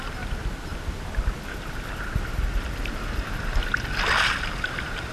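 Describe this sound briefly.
Seawater sloshing around a GoPro held at the surface in small waves, with a few short splashes.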